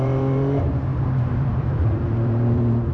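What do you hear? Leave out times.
Porsche 911 Turbo S twin-turbo flat-six engine, heard from inside the cabin, pulling hard up the hill climb.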